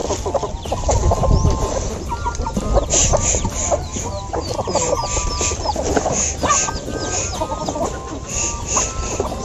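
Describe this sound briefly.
Domestic chickens clucking repeatedly in short calls, over the rustle of chopped cassava leaves and rice bran being mixed by hand in plastic basins.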